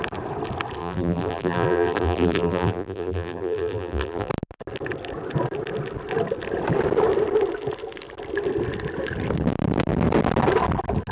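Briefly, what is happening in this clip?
Muffled, continuous rushing and gurgling of water heard through an underwater camera, swelling louder several times.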